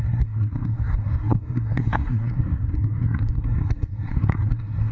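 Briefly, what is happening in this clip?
Wind rumble and vibration on a bike-mounted camera during cyclocross riding: a steady low rumble with frequent clicks and rattles from the bike over rough grass and dirt.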